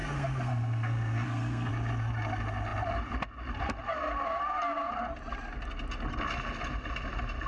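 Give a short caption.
Spec Racer Ford's four-cylinder engine running hard in an open cockpit, with wind noise.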